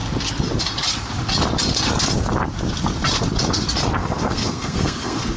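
Ride aboard a moving 2 ft gauge miniature railway train: a steady low rumble of the running carriage with irregular clicks and clatter from the wheels on the track, and wind buffeting the microphone.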